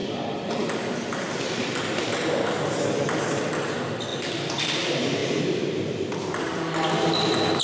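Table tennis ball bouncing in irregular sharp clicks between points, over a murmur of voices in the hall. Near the end a short high squeak.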